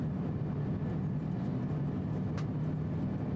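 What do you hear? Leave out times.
Steady cabin noise of an Airbus A350-900 in flight, heard from a window seat beside its Rolls-Royce Trent XWB engine. It is a deep, even rumble of engine and airflow, with a faint steady hum above it.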